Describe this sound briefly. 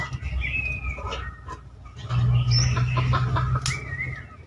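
Birds chirping in short, repeated calls.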